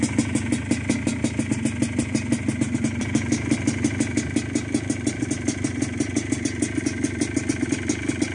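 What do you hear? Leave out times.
Freshly rebuilt Yamaha Blaster 195 cc single-cylinder two-stroke engine idling steadily through an FMF exhaust, on its first run after the engine build, with a rapid, even firing beat.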